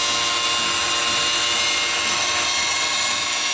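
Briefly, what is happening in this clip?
Lathe running with a steel excavator boom pin spinning in its chuck.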